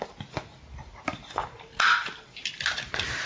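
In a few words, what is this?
corner rounder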